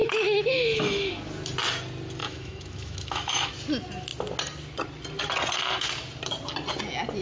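Cutlery and dishes clinking and knocking at a meal table: a scatter of separate sharp clinks spread over several seconds, with a brief voice near the start.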